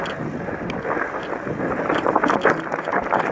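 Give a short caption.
Mountain bike rolling down rocky singletrack: tyres crunching over loose stones, with many quick knocks and rattles from the bike.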